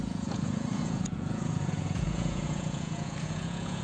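Motorcycle engine running steadily at low revs close by, a low hum with a fast even pulse, with a few low rumbles of wind on the microphone.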